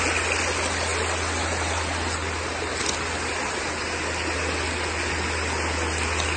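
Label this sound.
stream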